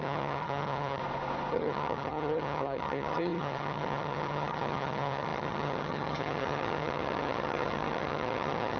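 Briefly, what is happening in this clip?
Flight-deck noise of a Boeing 727-200 in its initial climb after takeoff: a steady, loud rush of airflow and engine noise at climb power, with a constant high hum running through it.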